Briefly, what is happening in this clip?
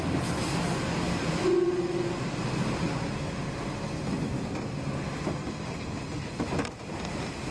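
Train running, heard from inside the carriage: steady wheel and track noise.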